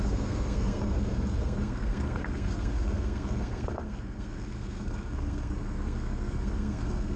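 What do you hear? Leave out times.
Vehicle driving along a flooded dirt road.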